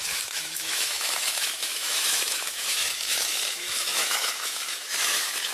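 Footsteps crunching through dry leaf litter and twigs, with branches and leaves crackling and scraping against clothing, backpack and microphone as people push through dense brush.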